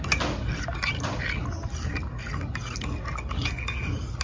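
Metal spoon stirring sugar and creamer into coffee in a ceramic mug, clinking many times against the sides of the mug.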